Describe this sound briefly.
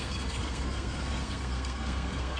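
Mobile rock crushers and heavy diesel machinery running with a steady deep rumble.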